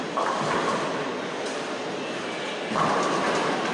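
Bowling alley din: balls rolling down the lanes and pins crashing, with a sudden clatter just after the start and a louder one about three seconds in.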